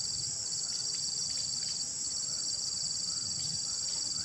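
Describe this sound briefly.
A steady, high insect drone of cicadas or crickets, with runs of short rising chirps.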